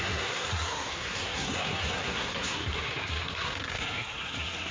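Diesel tractor engine running under load as the tractor climbs over a heap of earth and bricks.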